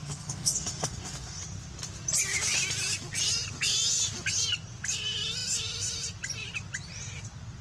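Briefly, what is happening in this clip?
Newborn macaque giving shrill, wavering distress cries.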